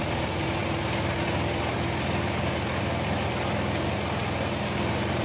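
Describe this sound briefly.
Large band sawmill running steadily, its blade sawing lengthwise through a log.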